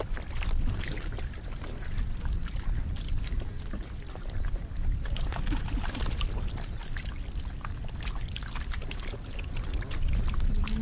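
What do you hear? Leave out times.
Wet splashing, trickling and slapping of shallow muddy water as fish are scooped out of the mud by hand and thrash on the wet ground, with many short sharp slaps and clicks throughout.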